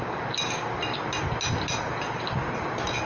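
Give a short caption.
Red plastic chopsticks clicking and clinking against a ceramic plate while picking up noodles: about half a dozen short, sharp clicks.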